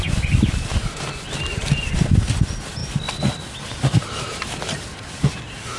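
A cloth rag rubbing back and forth over an acoustic guitar's spruce top, buffing off polishing compound, in uneven strokes that ease off after the first few seconds. Birds chirp in the background.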